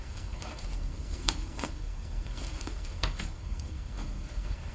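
Homemade fluffy PVA-glue slime, made with hand foam, being stretched and folded by hand. It gives off irregular sticky clicks and small pops several times a second as the slime pulls apart and air pockets break.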